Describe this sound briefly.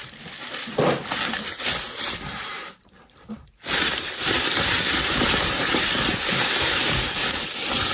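Crinkling and rustling of bubble wrap and plastic packaging as a parcel is unwrapped by hand.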